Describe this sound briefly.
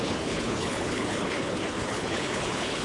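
Spinning reel cranked steadily under load, reeling in a hooked bluefish, with surf washing behind it.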